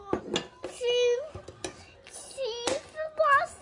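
A young child's high voice, vocalising without clear words, over a few sharp clicks and knocks of kitchen utensils, the loudest knock near the end.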